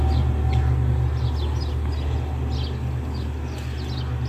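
Steady low hum of a honey bee colony swarming over an open hive frame, with small birds chirping in short high calls several times over it.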